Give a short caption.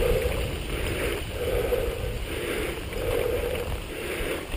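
Mountain bike rolling along a dirt singletrack, heard on the rider's action camera: steady rumble of tyres on the trail and wind on the microphone.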